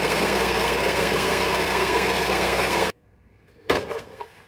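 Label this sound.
massage gun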